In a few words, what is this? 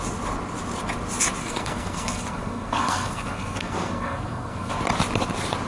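foil wrapper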